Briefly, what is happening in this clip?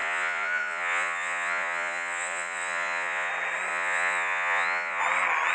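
Brushless electric motor (SunnySky X2204, 1800 KV) and propeller of a foam RC biplane whining while the plane hovers nose-up. The pitch wavers up and down with constant throttle corrections, over a steady rush of propeller wash.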